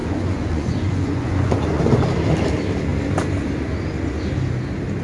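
A tram running past on its rails: a steady low rumble and motor hum that swells about one and a half to two and a half seconds in, with a few sharp clicks over it. Faint bird chirps sit above.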